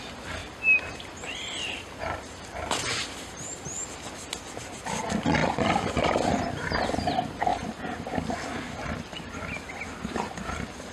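Lions growling in a short, loud outburst about five seconds in, trailing off into quieter growls over the next couple of seconds. Small birds chirp now and then.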